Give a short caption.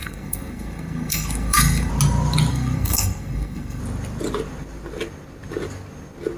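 A person chewing and biting food close to a clip-on microphone.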